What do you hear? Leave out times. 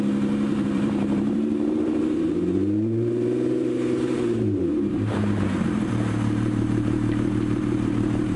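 2006 Honda Ridgeline's V6 idling through a custom exhaust, its muffler relocated under the cab.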